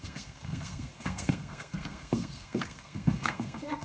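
Footsteps and shuffling on a hard floor: a run of light, uneven knocks, about two or three a second.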